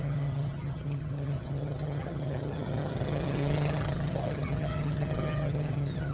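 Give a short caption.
Busy street-market ambience.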